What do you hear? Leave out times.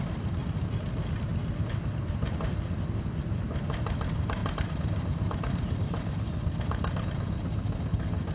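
Single-cylinder Yanmar diesel of a Quick G1000 hand tractor running steadily.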